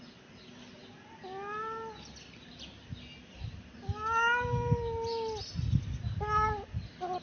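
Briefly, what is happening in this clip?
A cat meowing repeatedly.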